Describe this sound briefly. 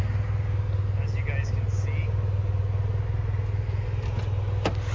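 Toyota MR2 turbo's gen 4 3S-GTE turbocharged four-cylinder idling steadily through an aftermarket cat-back exhaust, a loud, even low hum.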